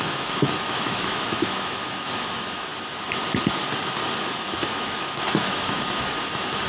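Irregular soft clicks of a computer mouse and keyboard, with a few duller key knocks, over a steady faint hiss.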